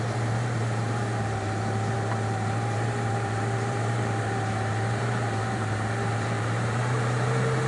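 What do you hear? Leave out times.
Kenworth prime mover's diesel engine running at low revs under a heavy load, a steady low drone as it pulls a locomotive on an oversize trailer at a crawl.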